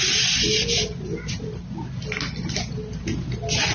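Paper crinkling and rustling loudly for about a second as a wrapper is pulled from behind a rotisserie chicken, then quieter handling sounds and a short sharp crackle near the end as hands grip the chicken.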